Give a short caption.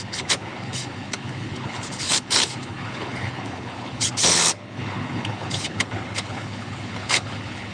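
An engine running steadily with a low hum, broken by a few short, loud bursts of hiss.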